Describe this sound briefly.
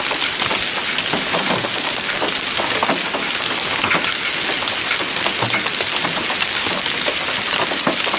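Heavy rain mixed with hail falling on wet stone paving: a steady dense hiss full of sharp ticks from hailstones and large drops striking.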